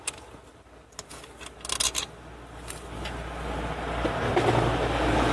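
Light clicks and a quick cluster of rattling clicks about one and a half seconds in from hand work on the throttle body's bolts. These are followed by a soft rustle that builds toward the end.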